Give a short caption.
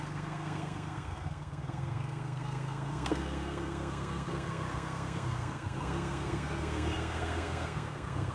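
Small motor scooter's engine running while riding along.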